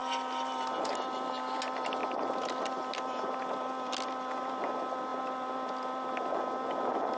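A steady hum with scattered light clicks and taps.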